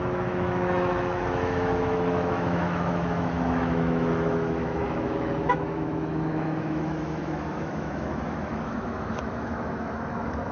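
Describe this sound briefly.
Police helicopter circling overhead.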